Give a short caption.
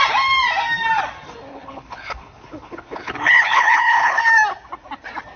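Several gamefowl roosters crowing from the pens, overlapping one another, with clucking in between.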